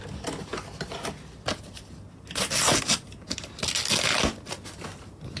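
Thin sticker packet being torn open by hand: two rips about two and a half and three and a half seconds in, between light rustling of the wrapper and stickers.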